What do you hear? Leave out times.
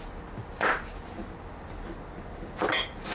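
Kitchen knife cutting a green apple into small cubes on a cutting board.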